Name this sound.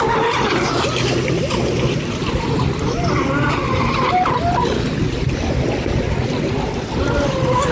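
RC boat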